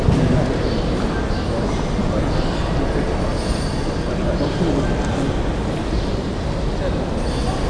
bangalor, karnataka, airport, custom hall
waiting in a row of passengers for passport and custom contraol at bangalor airport. a huge wide and high hall filled with voices of the traveller and the chirps of a group of small local birds
international ambiences and topographic field recordings